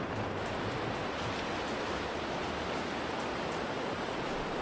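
Steady rush of surf breaking and washing onto a sandy beach.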